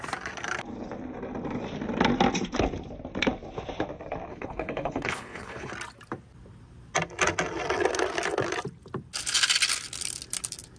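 Marbles rolling along a water marble run, with a run of clicks, clinks and knocks against the track over the sound of running water.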